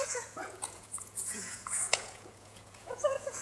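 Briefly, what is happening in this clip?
A young German Shepherd dog giving short barks and whines, in scattered bursts with a few sharp clicks between them.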